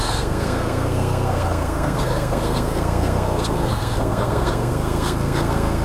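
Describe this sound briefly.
Motorcycle engine running under held throttle through a fast-flowing water crossing.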